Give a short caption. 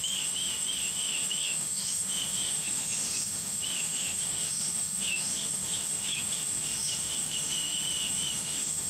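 Bee-eaters calling from a perched flock.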